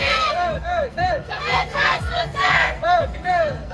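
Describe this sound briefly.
Young taekwondo team shouting together.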